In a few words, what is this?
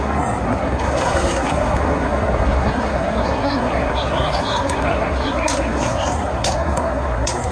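river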